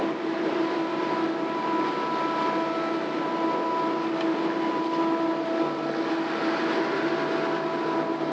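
Steady machinery drone aboard a working tugboat: a constant hum with a higher whine riding over it, along with the rush of churning water.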